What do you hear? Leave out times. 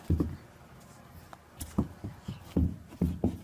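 A small dog's paws thudding softly on carpet as it runs and bounces in play: about a dozen dull thumps at uneven spacing.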